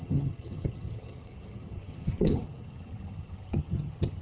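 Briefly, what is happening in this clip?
Cordless drill driving screws: a long run.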